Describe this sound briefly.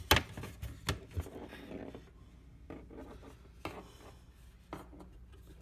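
Hard plastic clicks, knocks and rubbing as the compass/thermometer display module is pulled out of a 2002 Ford E-350 overhead console housing and handled.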